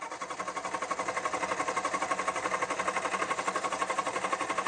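Reliant Kitten's four-cylinder engine cranking on the starter motor with a fast, even pulsing, not yet firing: the fuel pump has not yet drawn fuel up to the carburettor.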